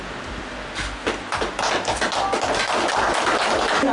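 A small group of people applauding. The clapping starts about a second in and grows quickly into dense, quick claps.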